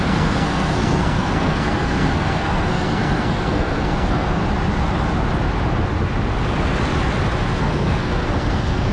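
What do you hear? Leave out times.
Steady, loud road traffic noise from a city street, with engines running underneath.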